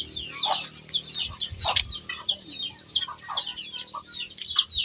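Chickens peeping and clucking: a continuous run of short, high, falling chirps, several a second, with a sharp click about two seconds in.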